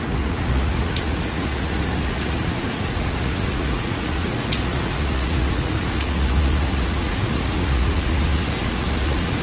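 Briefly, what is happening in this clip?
Steady rain falling on a wet street.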